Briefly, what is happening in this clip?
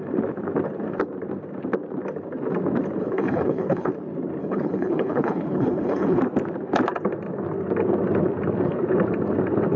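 Bicycle being ridden, heard close to its frame.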